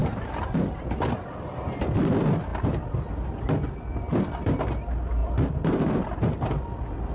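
Aerial fireworks shells bursting in a rapid, irregular volley of sharp bangs, about two or three a second, over a steady low rumble. The sound cuts off abruptly near the end.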